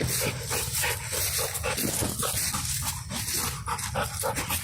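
Dog panting close to the microphone: a run of short, quick, rough breaths.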